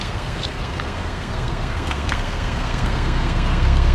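A car driving past on a rain-wet road, its tyres hissing on the wet asphalt, with a low rumble swelling near the end.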